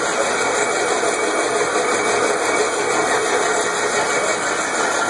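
1953 Ford Golden Jubilee cutaway tractor running, its exposed gears and drivetrain turning with a steady, even mechanical noise.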